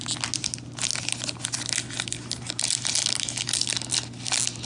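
Foil trading-card pack being torn and crinkled open by hand: an irregular run of crackling and tearing rustles.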